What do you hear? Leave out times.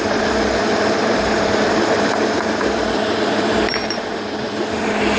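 Electric stand mixer running steadily, beating sugar, eggs, ghee and vanilla into a creamy cake batter, with a few light clicks.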